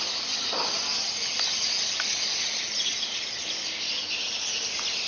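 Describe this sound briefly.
Steady outdoor insect chorus: a continuous high-pitched trill over a hiss, with a few faint clicks and short chirps scattered through it.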